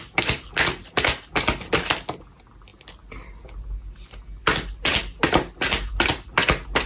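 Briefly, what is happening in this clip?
A tarot card deck shuffled by hand.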